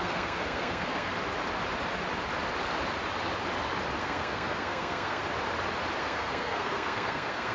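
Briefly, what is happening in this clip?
Steady rush of fast-flowing river water, an even, unbroken roar.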